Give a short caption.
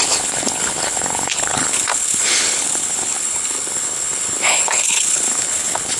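Tabby-and-white kitten purring while being petted.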